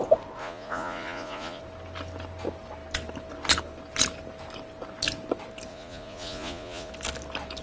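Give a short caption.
Close-miked eating: chewing and wet mouth smacks from mouthfuls of palabok noodles, with many scattered sharp clicks. A faint steady hum at one pitch runs underneath.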